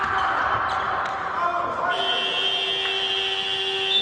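Basketball dribbled on a hardwood court. About two seconds in, the arena's end-of-game buzzer sounds: a steady high tone held through the rest.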